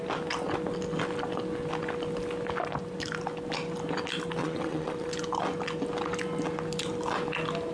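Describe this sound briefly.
Close-miked chewing and biting of paratha flatbread dipped in curry, with frequent short, sharp wet mouth clicks and smacks throughout. A faint steady hum runs underneath.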